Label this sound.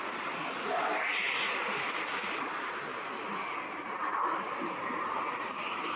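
insect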